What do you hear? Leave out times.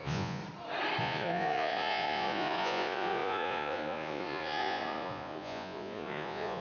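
Men's voices talking and calling out over a volleyball rally, with several sharp thuds of the ball being struck during play.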